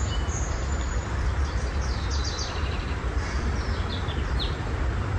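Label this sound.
bird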